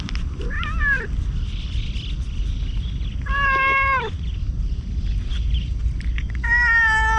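Orange tabby cat meowing three times while being petted: a short faint meow about half a second in, then two longer, louder meows around three and a half and six and a half seconds in, the last the loudest and dropping slightly in pitch.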